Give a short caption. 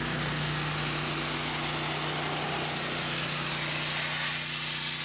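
Pressure washer running steadily: a constant pump hum under the hiss of the high-pressure water jet spraying onto the logs.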